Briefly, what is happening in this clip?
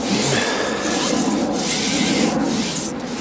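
A fishing pole being pushed out across the angler's knees, rubbing and rasping against his clothing in a run of short strokes, each push broken off by a brief pause.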